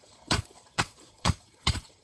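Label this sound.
chopping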